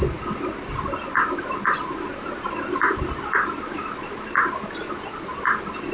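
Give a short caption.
Soft clicks of taps on a smartphone's on-screen keyboard as a web address is typed letter by letter, about fifteen irregularly spaced clicks.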